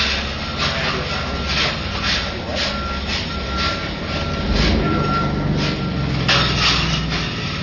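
Petri dish handling machine running: a steady low hum with a clicking clatter about twice a second and an on-and-off high beeping tone that stops about six and a half seconds in.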